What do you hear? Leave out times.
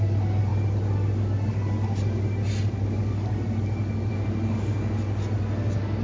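Steady low hum of a supermarket's building machinery, with a few faint clicks and soft background store sounds.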